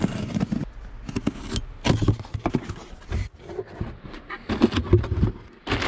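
A blade slitting packing tape on a cardboard box, then the box flaps pulled open and crumpled brown packing paper rustling and crinkling as hands dig through it, loudest near the end.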